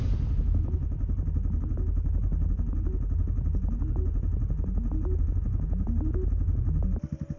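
Quad (ATV) engines running, the pitch rising again and again as they are revved, with a loud burst of noise right at the start. After a cut near the end, an engine idles more quietly with a steady pulse.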